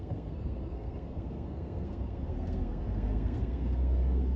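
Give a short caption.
Steady low rumble of a camper van's engine and tyres on the road, heard from inside the cab while driving.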